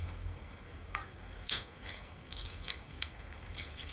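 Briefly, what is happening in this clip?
Plastic piping bag squeezed and pressed into slime, giving scattered soft crackles and clicks.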